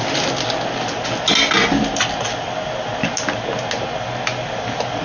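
Soldering the pins of a replacement optical connector on a circuit board: light, irregular clicks and taps of the iron and solder wire on the joints, with two louder clicks about one and a half seconds in.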